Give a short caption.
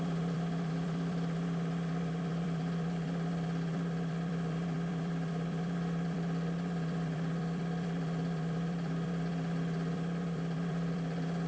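An engine idling steadily, a droning hum that holds one unchanging pitch.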